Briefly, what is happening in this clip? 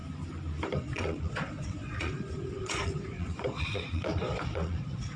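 Boiled potatoes with spices being mashed in a cooking pan.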